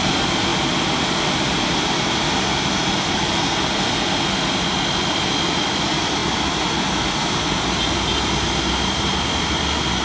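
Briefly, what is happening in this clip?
Automatic rollover car wash gantry running over a car: a loud, steady machine noise with a thin high whine held throughout.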